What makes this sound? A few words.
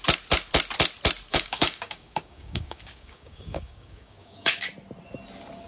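BB pistol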